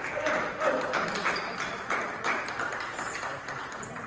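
Table tennis rally: the celluloid ball clicking sharply off bats and table in a quick back-and-forth, several hits a second.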